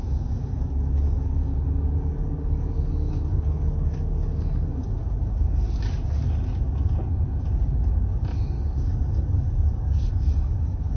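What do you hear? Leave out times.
Low rumble of a car's engine and road noise heard inside the cabin while driving.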